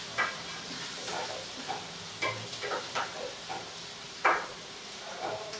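Food frying in oil in a kadai with a steady sizzle, stirred with a wooden spatula that scrapes and taps against the pan every second or so, the loudest knock about four and a half seconds in.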